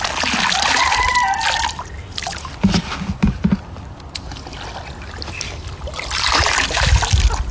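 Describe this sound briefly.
Water trickling and sloshing as a metal strainer scoops wet azolla from a shallow pond and the dripping fern is tipped into a plastic bucket, in two spells with a quieter stretch between.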